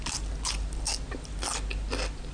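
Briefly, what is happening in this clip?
Crunching bites and chewing of crispy chicken hawawshi (Egyptian stuffed bread baked crisp) and raw cucumber, with sharp crackles from the crust.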